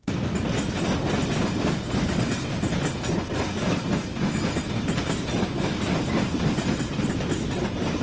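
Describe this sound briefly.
Freight train of covered hopper cars rolling past, its wheels clattering over the rail joints and diamond-crossing frogs in a steady, heavy rumble.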